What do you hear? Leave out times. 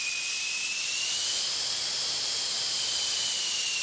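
Jet engine running: a high turbine whine over a steady rush of hiss.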